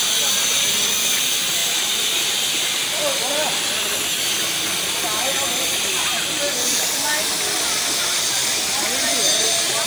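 Water pouring in a thin stream from a carved stone spout and splashing into a wet stone channel, a steady hiss.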